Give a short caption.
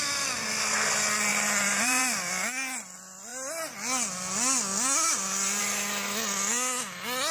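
Radio-controlled buggy's motor whining under throttle.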